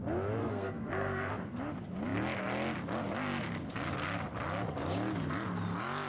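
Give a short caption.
Off-road race buggy's engine revving hard again and again.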